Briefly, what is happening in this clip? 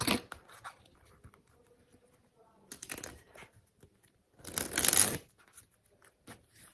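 A deck of Bicycle playing cards being handled: cards slide, flick and click against each other as the deck is spread and thumbed through.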